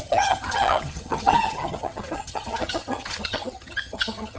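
Chickens clucking in a string of short calls, over a low rumble.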